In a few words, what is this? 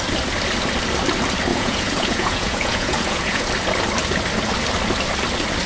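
water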